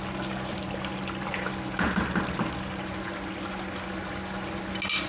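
Mutton karahi sizzling and bubbling in a nonstick wok on full flame while the meat and masala are fried down, with a wooden spatula scraping the pan about two seconds in and a sharp clatter near the end.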